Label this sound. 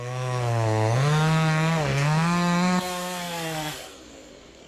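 chainsaw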